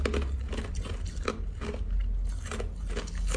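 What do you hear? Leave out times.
Thin pieces of hard, clear ice being bitten and crunched between the teeth, a fast, continuous run of crisp cracks and crackles.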